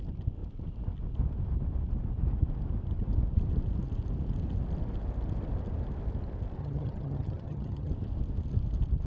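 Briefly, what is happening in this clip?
Wind buffeting the microphone of a camera riding on a high-altitude balloon payload in flight.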